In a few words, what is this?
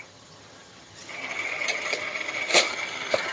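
cat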